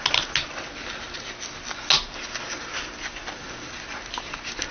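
Hands working a strap through the tight plastic strap slot of a Petzl Tikka XP headlamp: faint rustling, a few light clicks near the start and one sharp plastic click about two seconds in.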